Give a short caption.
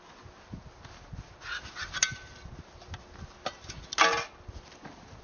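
Gear being unpacked from a nylon backpack.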